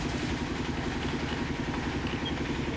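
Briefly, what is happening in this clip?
Concrete mixer's engine running steadily, with an even, rapid beat.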